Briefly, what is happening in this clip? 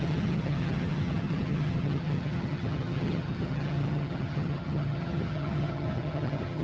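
Wind rushing and buffeting over the microphone of a Honda Gold Wing motorcycle riding at road speed, with engine and road noise beneath.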